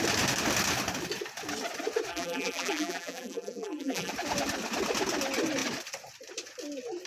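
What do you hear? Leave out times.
A flock of domestic pigeons cooing together, many wavering coos overlapping, while they peck grain from a wooden feeding tray with a steady patter of quick ticks.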